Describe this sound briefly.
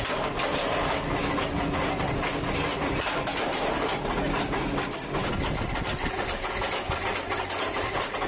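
Flywheel-driven mechanical power press running steadily with a low hum, over a constant clatter of steel hooks being handled.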